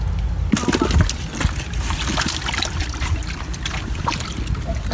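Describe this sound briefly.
Hands sloshing and scooping in a shallow hole of muddy water, with scattered small splashes and wet squelches over a steady low rumble.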